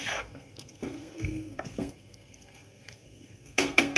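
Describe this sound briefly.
Wooden spatula stirring marinated chicken in a nonstick kadai, with scattered scrapes and knocks against the pan.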